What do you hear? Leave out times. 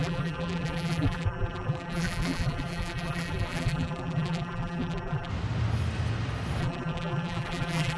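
Union Pacific double-stack intermodal freight train's loaded well cars rolling past at close range: a steady rumble of steel wheels on rail.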